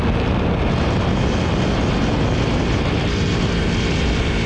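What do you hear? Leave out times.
Aprilia motorcycle engine running under way, with heavy wind and road noise on the microphone.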